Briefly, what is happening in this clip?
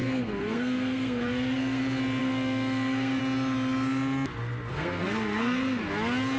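Ski-Doo Freeride 146 snowmobile's 850 two-stroke engine being revved up and down over and over under throttle.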